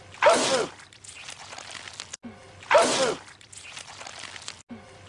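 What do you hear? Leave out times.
A man sneezing loudly.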